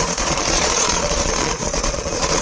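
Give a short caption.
Electric hand mixer running steadily, its beaters churning thick cake batter of flour, milk and butter in a stainless steel bowl.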